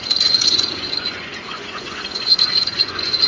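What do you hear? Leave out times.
Steady, high-pitched chirring of night insects.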